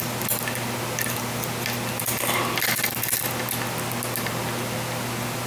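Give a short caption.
Small metallic clicks and scrapes of a lock pick working the security-pinned pin stack of a Master Lock 6270 puck padlock under a tension wrench.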